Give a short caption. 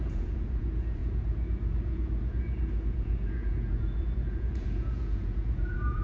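Steady low rumble with a regular low pulsing, with faint short high squeaks scattered over it.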